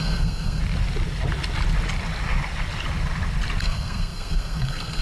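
Steady low rumble of a small outrigger fishing boat at sea, with two sharp clicks: one right at the start and one about four seconds in.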